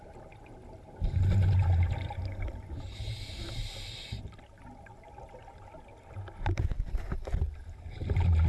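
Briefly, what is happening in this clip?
A scuba diver breathing through a regulator underwater.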